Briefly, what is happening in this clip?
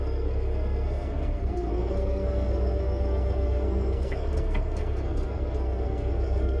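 Mahindra 105S tractor's Doosan four-cylinder turbocharged diesel running steadily, heard from inside the cab.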